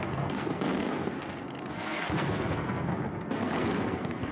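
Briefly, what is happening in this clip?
Aerial mascletà: a dense, continuous barrage of firecracker bangs bursting in the sky, the sharp reports running into one another without a break.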